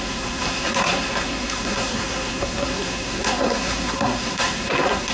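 Scattered light clicks and taps of stiff electrical cable being handled and worked into a plastic electrical box, about seven clicks at uneven intervals, over a faint steady hum.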